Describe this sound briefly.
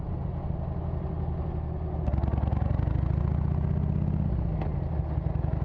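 Harley-Davidson Sportster 883's air-cooled V-twin running as the bike is ridden, its exhaust note heard from the rider's seat.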